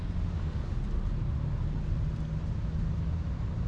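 Steady low background rumble with a faint hum, without any distinct knocks or clicks.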